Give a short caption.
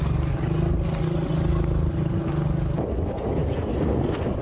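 Motorcycle engine running at a steady road speed under heavy wind noise on the microphone.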